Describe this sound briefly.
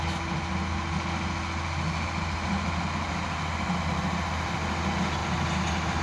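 Truck engine running steadily as the road-rail truck drives along the railway track, slowly growing louder as it comes closer.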